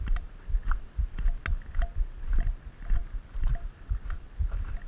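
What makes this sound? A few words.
footsteps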